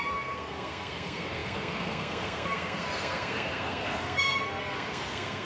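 Steady rumbling din of a busy shopping-mall atrium with escalators running. Three brief high-pitched tones sound over it: one at the very start, one near three seconds and one at about four and a half seconds.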